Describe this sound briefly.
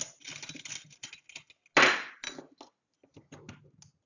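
Small clicks and rattles of metal parts being handled on a telescope mount.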